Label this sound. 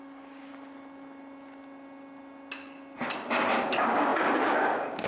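lifeboat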